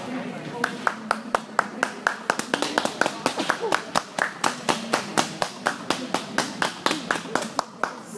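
A single pair of hands clapping steadily close by, starting about half a second in, at about four sharp claps a second.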